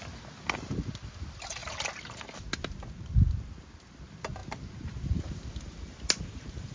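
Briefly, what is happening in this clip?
Water sloshing and trickling in a cooking pot while pasta is boiled.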